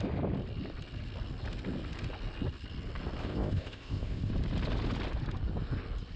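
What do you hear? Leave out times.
Wind buffeting a fast-moving camera's microphone, with a rough, uneven rumble underneath and no engine note.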